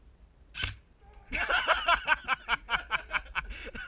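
A toy gun fires a single sharp shot about a second in. Then comes loud, rapid, rhythmic male laughter that goes on to the end.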